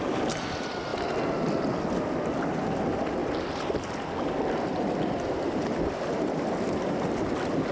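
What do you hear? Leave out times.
Fast-flowing flood water of a river rushing and churning in standing waves, with continuous splashing right at the microphone, which sits at water level.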